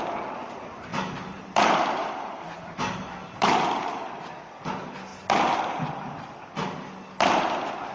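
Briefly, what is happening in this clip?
Padel balls fed by a Spinfire ball machine and struck back with a padel racket.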